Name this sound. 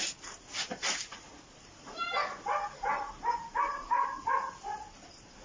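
dog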